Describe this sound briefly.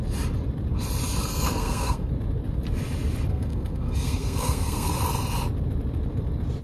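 A person slurping hot instant noodles from a cup in three long, noisy slurps, over a steady low rumble.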